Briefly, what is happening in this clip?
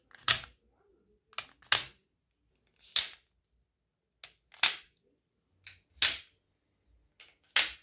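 Homemade wooden out-the-front automatic knife firing its blade in and out.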